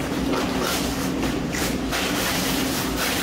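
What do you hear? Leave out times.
Soft rustling and crinkling of a paper napkin being handled and wiped over the fingers, in a handful of short bursts.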